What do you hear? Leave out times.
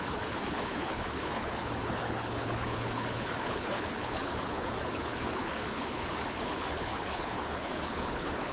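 Creek water rushing steadily over rocks in a shallow riffle.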